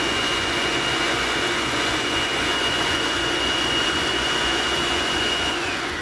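Food processor motor running at full speed, grinding dry ingredients into a powder, with a steady high whine over the rattle of the bowl. Near the end it is switched off and the whine falls in pitch as the blade spins down.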